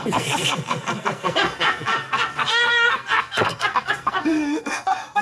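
A group of people laughing together, with one high-pitched laugh about two and a half seconds in.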